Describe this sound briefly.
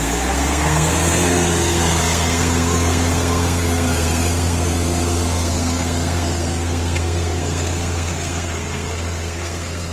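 Case IH Puma 155 tractor's six-cylinder diesel engine running under load while it pulls a reversible plough through the soil.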